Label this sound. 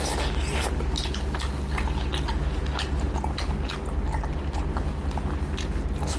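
chewing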